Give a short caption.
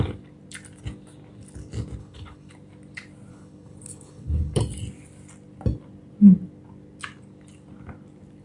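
A person chewing a mouthful of crisp lettuce salad close to the microphone: scattered short crunches and sharp clicks.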